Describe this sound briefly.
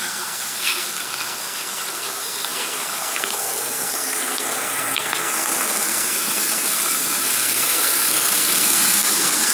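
Tri-ang or Lima model trains running on sectional track.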